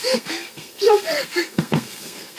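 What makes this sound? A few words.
child laughter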